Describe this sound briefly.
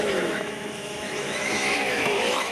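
Traxxas Slash 4x4 RC truck running on pavement, its on-board audio speaker playing a simulated engine that revs up and down several times.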